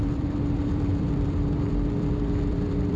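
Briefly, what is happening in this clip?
Airbus A319 cabin noise during the approach: steady rushing air and engine hum, with a few steady droning tones.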